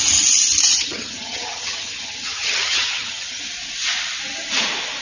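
Drawn-arc stud welding gun firing a steel shear stud onto a steel plate: a loud arc hiss lasting about a second at the start. Several fainter, shorter hisses follow.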